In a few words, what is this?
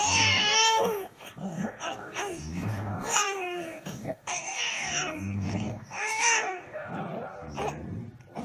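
baby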